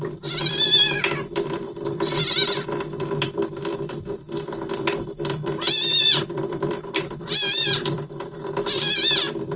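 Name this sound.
kitten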